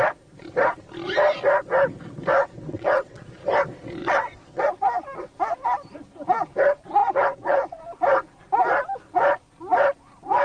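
Hunting dogs barking repeatedly, about two barks a second, at a wild boar they are holding at bay.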